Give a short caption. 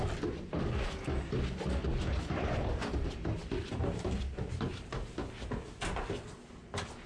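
Heavy footsteps thumping up a staircase, many uneven steps in a row.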